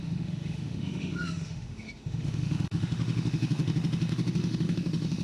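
A motorcycle engine running close by with a low, rapid putter. It dips briefly about two seconds in, then comes back louder.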